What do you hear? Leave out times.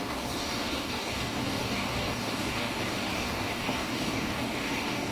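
Flour mill machinery running steadily while grinding dry corn into maize flour: a loud, even mechanical noise with a constant low hum.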